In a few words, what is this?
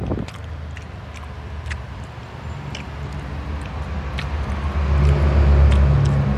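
vehicle engine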